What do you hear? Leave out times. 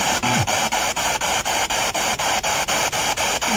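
Spirit box sweeping through radio stations.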